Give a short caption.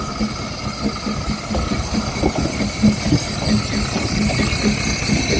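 Narrow-gauge steam train passing close by: the locomotive's exhaust beats sound at a steady rhythm as it comes up.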